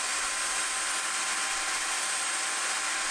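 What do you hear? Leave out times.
DeWalt DWE7492 jobsite table saw running steadily with a constant motor whine as its blade cuts around a large-diameter PVC pipe turned by hand on the table.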